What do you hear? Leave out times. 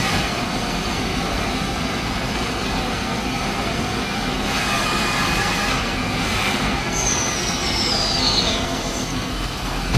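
Mori Seiki DuraVertical CNC mill running a chamfering pass.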